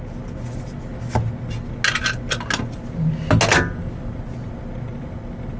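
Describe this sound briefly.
Trading cards and their packs being handled on a table: scattered light taps and clicks.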